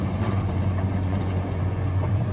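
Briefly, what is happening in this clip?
Hitachi EX200 hydraulic excavator's diesel engine running steadily under working load, with a high hydraulic whine that rises and falls as the boom and bucket move.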